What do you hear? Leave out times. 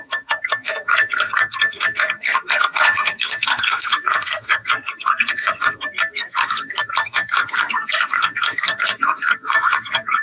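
Thin wooden stick stirring beef bouillon cubes into water in a glass gravy boat, clicking rapidly and unevenly against the glass.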